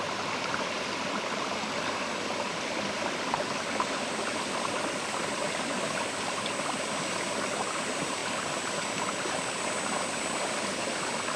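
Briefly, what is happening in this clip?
Mountain river flowing steadily, a constant rushing of water.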